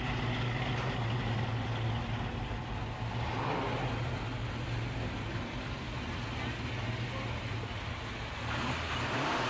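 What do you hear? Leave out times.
A car engine idling with a steady low note.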